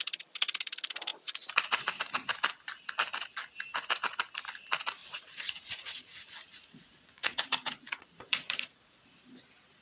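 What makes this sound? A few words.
felting needle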